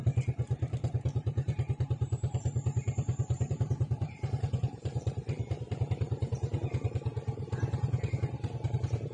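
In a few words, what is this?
motorcycle engine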